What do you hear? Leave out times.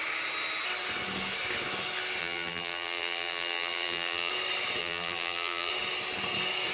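Electric hand mixer (Hanabishi) running steadily as its beaters whisk cream cheese batter while eggs are added.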